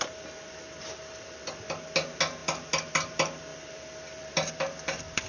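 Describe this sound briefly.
Metal clinking and knocking under a car as tools work against its underside: scattered single knocks.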